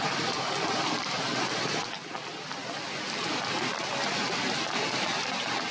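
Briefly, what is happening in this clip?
Rain falling on tree foliage: a steady hiss dotted with sharp drip taps.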